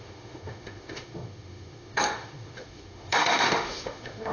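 Sharp metal clinks of a crescent wrench and a ferrule puller as the puller's screw is forced round to draw a stuck compression ring off a copper pipe: one clink about two seconds in, then a quick cluster of clinks a little after three seconds.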